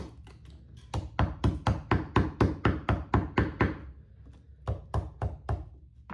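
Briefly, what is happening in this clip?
Club hammer beating a light ballast's core on a brick to break it apart for its copper.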